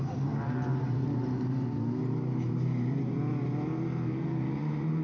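Several hot rod race cars' engines running hard around a dirt oval track. Their overlapping notes rise and fall in pitch as the cars accelerate and ease off.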